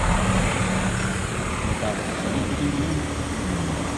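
Toyota car's engine running and its tyres rolling over a gravel road, heard from inside the cabin; the low engine note shifts in pitch about halfway through.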